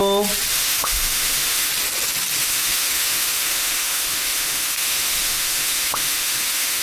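Thin-sliced beef brisket sizzling on a hot electric griddle: a steady hiss, with a couple of faint clicks about half a second in and again near the end.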